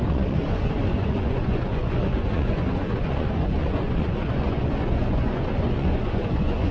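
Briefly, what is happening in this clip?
BMW K 1600 GT motorcycle cruising steadily at highway speed: the inline-six engine's low drone under a constant rush of wind, with no change in speed or gear.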